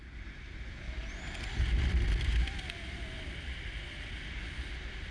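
Wind rushing and buffeting over a microphone in flight under a paraglider, with a stronger gust about one and a half seconds in.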